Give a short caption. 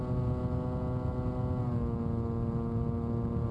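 FPV49 V2 flying wing's motor and propeller running, heard from the onboard camera along with wind rush.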